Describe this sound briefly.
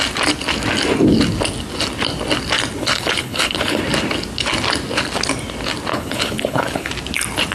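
Close-miked eating of a toasted bread sandwich stuffed with crispy onion bhajiya fritters: bites into the sandwich and chewing, with many sharp crisp crunches throughout.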